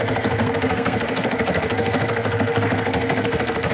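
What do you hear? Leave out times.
Bernina 790 sewing and embroidery machine stitching out an embroidery design, its motor running with a faint, steady hum.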